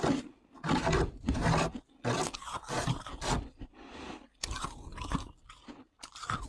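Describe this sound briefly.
Freezer frost being chewed: loud, close crunching in mouthful after mouthful, with short pauses between bites.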